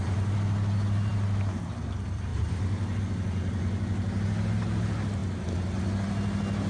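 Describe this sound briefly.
Ford F-350 pickup's engine running under load as the truck crawls up a slickrock ledge.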